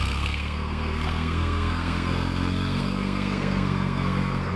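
Swaraj 744 FE tractor's three-cylinder diesel engine running under load as the tractor climbs a ramp onto a loading platform. The engine note is steady and loud.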